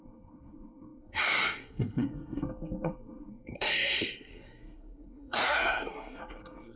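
A man's breath: three short, sharp, breathy bursts a couple of seconds apart, with a few small clicks between the first two, over a faint steady hum.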